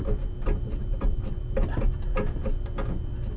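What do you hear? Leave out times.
A water hammer arrestor being threaded by hand onto a washing-machine supply valve: scattered light clicks, taps and scrapes of metal fittings and hands, irregularly spaced, over a steady low hum.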